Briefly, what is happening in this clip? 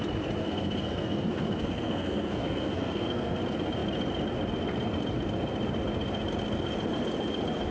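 A pair of English Electric Class 20 diesel locomotives running under power with their train.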